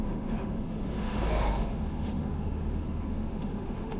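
Steady engine and road rumble of a moving vehicle, with an oncoming vehicle passing by in a brief swell of noise about one and a half seconds in.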